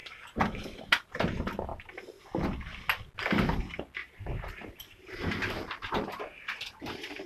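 Footsteps scuffing and crunching over loose rock, with irregular knocks and the rustle of clothing and gear as people scramble through a narrow mine tunnel.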